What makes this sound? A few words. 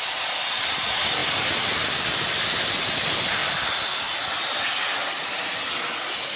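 hiss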